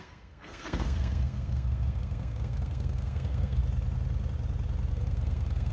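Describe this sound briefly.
A 2006 Harley-Davidson Night Train's V-twin engine is started.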